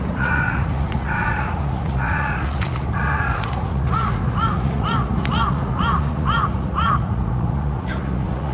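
Crows cawing: about five hoarse caws roughly one a second, then a quicker run of seven shorter, clearer arched calls about two a second, over a steady low background hum.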